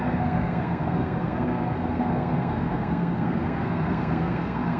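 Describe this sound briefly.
A Sea King rescue helicopter running on the ground.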